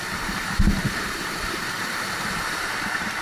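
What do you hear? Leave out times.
Steady rushing of a waterfall.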